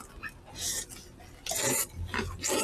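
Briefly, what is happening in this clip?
Crunchy chewing of battered, deep-fried sweet-and-sour pork (tangsuyuk).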